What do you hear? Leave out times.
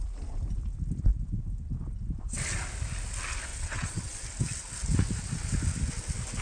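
Garden-hose spray nozzle hissing as a water jet rinses engine degreaser off an engine bay.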